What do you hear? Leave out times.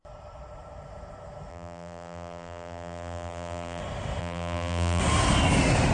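A train passing on the line.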